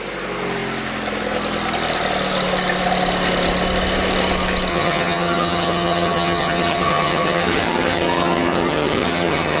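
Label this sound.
car engine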